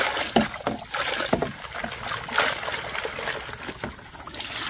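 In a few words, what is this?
water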